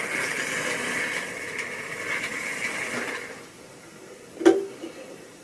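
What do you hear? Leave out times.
Model railway locomotive running on the track.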